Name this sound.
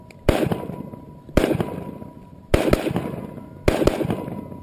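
rifle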